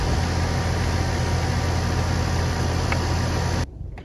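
Steady low electrical hum with a hiss over it, cutting off abruptly near the end to a much quieter background.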